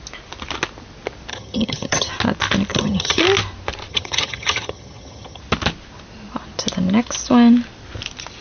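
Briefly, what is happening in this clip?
Small clear plastic drill pots and a hinged plastic storage case clicking and clattering as they are handled: the case lid is opened and the little pots tapped and set down.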